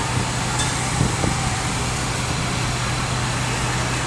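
Parked fire engines idling: a steady low engine hum under an even rushing noise.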